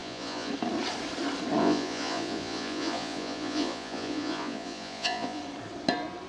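Steel ladle stirring potatoes through watery masala in an aluminium pot, the liquid sloshing and splashing. Near the end the ladle strikes the metal pot twice with sharp, ringing clinks.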